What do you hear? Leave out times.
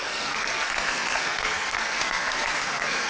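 Large audience applauding in a concert hall.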